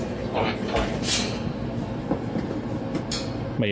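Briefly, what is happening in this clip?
Light knocks and rattles from a cockatoo clambering on the wooden perches of its wire cage.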